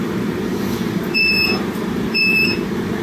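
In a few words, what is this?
timer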